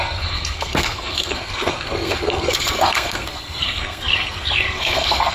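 Wet mud and muddy water squelching and splashing as hands grab and lift fish from a drained, muddy pond, with irregular slaps and a sharp one about a second in. A few faint bird chirps come in around four to five seconds.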